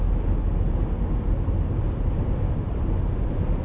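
Steady in-cabin drone of a Mitsubishi Outlander PHEV at highway speed: tyre and wind noise with the petrol engine running, warming up while it drives the generator in series mode.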